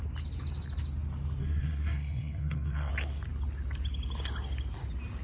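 Outdoor field ambience over a steady low rumble, with short high chirping trills twice, near the start and about three and a half seconds in, and faint sounds of a child biting and chewing watermelon.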